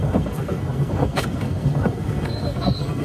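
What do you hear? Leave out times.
Pedal boat's paddle wheel churning water steadily as it is pedalled, with wind on the microphone and faint, indistinct voices.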